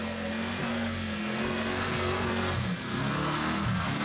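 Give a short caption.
Off-road vehicle's engine revving up and down in repeated bursts as it climbs through deep mud, getting louder as it nears and passes close by.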